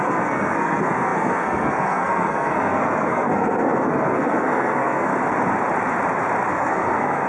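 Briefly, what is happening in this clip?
Wind blowing on the microphone over a steady background rumble.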